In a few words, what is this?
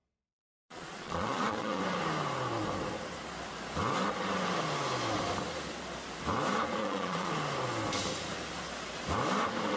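car exhaust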